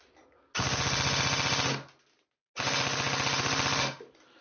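CYMA Platinum SLR AK-105 airsoft electric rifle firing two full-auto bursts of about a second and a quarter each, a second apart, the gearbox cycling at just over 15 rounds a second on a 7.4 V battery.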